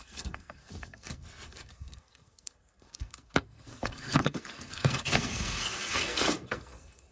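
Footsteps swishing through long grass, uneven and irregular, with a sharp knock just before the middle and a louder stretch of rustling and scraping near the end.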